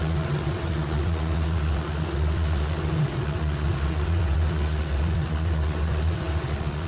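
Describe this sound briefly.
Motorboat engine running steadily at speed, a loud low drone, with the rushing hiss of wind and water as the boat moves through the sea.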